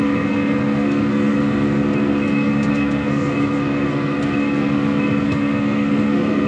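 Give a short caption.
Inside the cabin of an Airbus A321 in the climb: the steady drone of its jet engines, with a hum of several steady tones over the rushing air.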